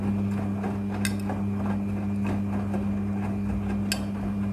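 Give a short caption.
Midea front-loading washing machine turning its drum in the wash cycle.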